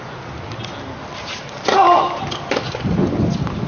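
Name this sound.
tennis racket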